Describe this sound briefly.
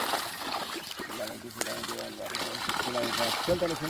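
Water splashing and sloshing as a weighted fish net is hauled up a pond's sloping bank.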